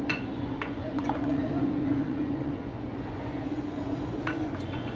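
A ladle clinking against a glass bowl and drinking glass as a thick milk drink is ladled and poured, several sharp clinks in the first second and a half and two more near the end. A low steady hum runs underneath.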